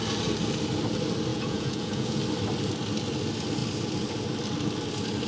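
Thick bone-in cowboy ribeye sizzling steadily on grill grates heated to over 600 degrees above direct flame, while melted compound butter is brushed onto it.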